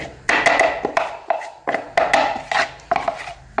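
Metal spoon clinking against a glass mixing bowl as flour is knocked out of a plastic bag: an irregular run of sharp clinks, a few each second.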